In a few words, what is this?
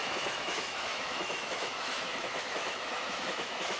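freight train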